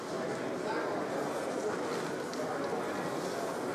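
Indistinct background chatter of many people talking at once, a steady hubbub of voices.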